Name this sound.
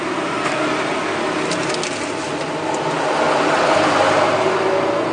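traffic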